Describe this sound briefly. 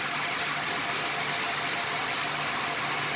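Tape plant extrusion line machinery running: a loud, steady industrial drone with a few constant hum tones, one low, one mid and one high-pitched whine.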